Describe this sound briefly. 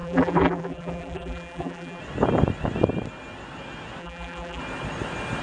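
Two coupled V/Line VLocity diesel multiple units running slowly past close by: a continuous rumble of wheels and underfloor diesel engines.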